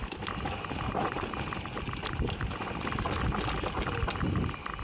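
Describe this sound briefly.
Mountain bike descending a dry dirt trail: knobby tyres rumbling over the dirt, with a steady stream of sharp rattles and clicks as the bike clatters over bumps.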